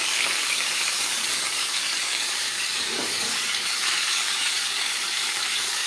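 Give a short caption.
Bone-in chicken thighs sizzling steadily in hot oil in a frying pan as they are seared. The chicken was washed and is still wet, which keeps the oil hissing and spitting.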